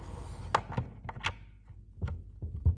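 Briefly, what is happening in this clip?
Scattered sharp clicks and knocks of metal and plastic parts as a Festool Domino XL DF 700 joiner is handled and its cutter fitted by hand.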